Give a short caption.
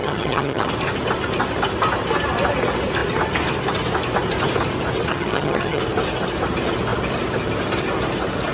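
Rotary bouillon-cube pressing machine and its outfeed conveyor running: a steady, dense mechanical clatter of rapid fine ticks over an even hiss.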